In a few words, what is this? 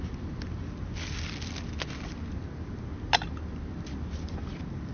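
pot lid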